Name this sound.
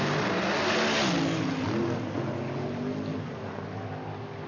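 drag race car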